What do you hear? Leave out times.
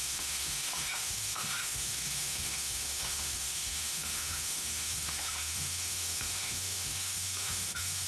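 Onion, capsicum and green chilli sizzling in hot oil in a kadai as they are stir-fried with a wooden spatula, with scraping and scattered light taps of the spatula on the pan.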